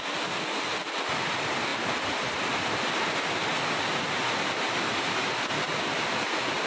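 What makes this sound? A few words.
rain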